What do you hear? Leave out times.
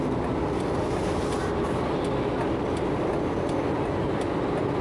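Traffic and road noise heard from inside a car driving on a wet city street.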